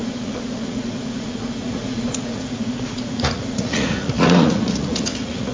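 A few faint clicks and light taps as a small nut is threaded by hand onto an antenna connector on a carbon-fibre drone frame, over a steady low hum.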